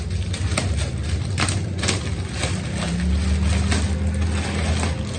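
Clear plastic packaging wrap crinkling and crackling in irregular sharp bursts as it is cut and pulled open with a utility knife. A low steady hum comes in about halfway through.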